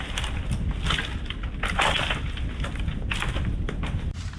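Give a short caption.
Wood being struck with a tool.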